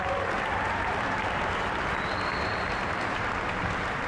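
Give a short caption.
Concert audience applauding, the clapping fading out gradually.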